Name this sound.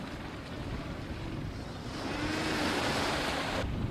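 ocean waves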